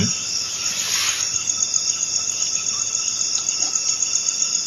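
Crickets chirping steadily at night, a continuous high-pitched pulsing trill.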